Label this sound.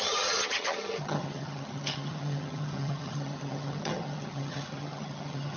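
cordless drill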